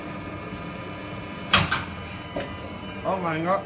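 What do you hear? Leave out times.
Vertical plastic injection molding machine running with a steady multi-tone hum. About half a dozen sharp metallic clanks come at irregular intervals over it.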